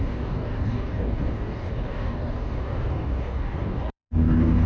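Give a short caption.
Honda Africa Twin motorcycle riding: heavy wind rush with the engine running underneath, in several short clips with brief dropouts between them. In one clip the engine's pitch rises as the bike accelerates.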